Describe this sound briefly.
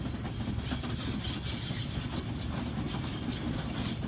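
Class 73 electro-diesel locomotive running on its diesel engine and working uphill, heard close up from its own cab window. A steady, loud engine drone mixes with wheel and rail clatter.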